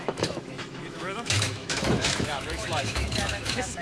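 Several firefighters talking at once, their words indistinct, over knocks and clatter of gear. A low steady rumble sets in partway through.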